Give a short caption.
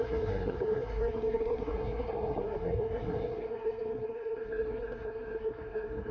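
Electric commuter trains moving through a station.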